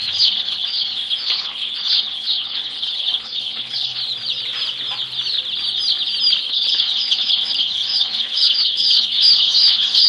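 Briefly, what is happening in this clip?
A large brood of young chickens (chicks) peeping together: a dense, continuous chorus of short, high, falling cheeps.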